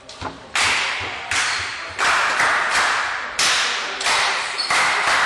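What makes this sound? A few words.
clapping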